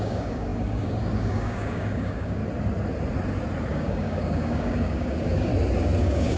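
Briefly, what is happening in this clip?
Road traffic with a Chevrolet Suburban SUV pulling slowly through an intersection.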